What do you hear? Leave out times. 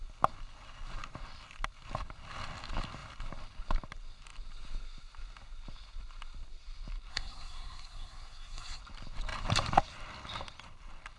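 Skis sliding and scraping over packed snow, with scattered sharp clicks and knocks.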